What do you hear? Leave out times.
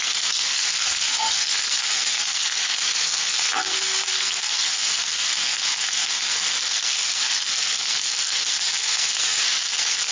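Pancetta strips sizzling steadily as they fry in their rendered fat in a skillet, with a few scattered clicks.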